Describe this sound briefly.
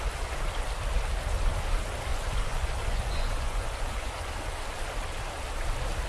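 Shallow river flowing over stones, a steady rushing of water.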